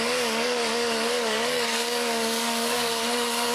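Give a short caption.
Dodge Ram pickup's Cummins diesel engine held at high revs under full load as it pulls the weight sled.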